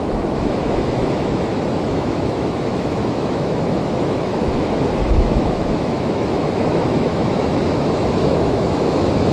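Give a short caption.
Ocean surf breaking on rocks at the foot of a cliff, a steady wash that swells and eases gently.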